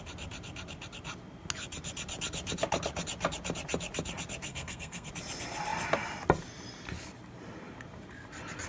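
Hand file rasping over a mouthpiece's hardened acrylic bite-plate fill in quick, even strokes, with short pauses and a couple of light knocks about six seconds in. The fill is being filed down to level the bite-area repair.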